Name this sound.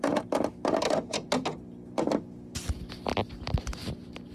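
plastic toys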